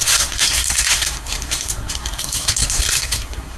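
Foil wrapper of a Pokémon booster pack crinkling and crackling as it is pulled open and the cards slide out: a quick run of sharp crackles that thins out about three seconds in, over a low steady hum.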